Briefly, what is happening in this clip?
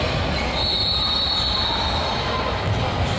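Basketball game noise in a gym: a steady din from the court and crowd.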